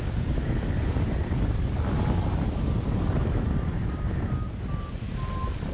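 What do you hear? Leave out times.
Wind rushing over the microphone in flight, a steady buffeting rumble.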